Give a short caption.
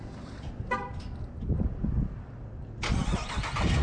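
Two short horn chirps from a Dodge Charger R/T as the key fob is used.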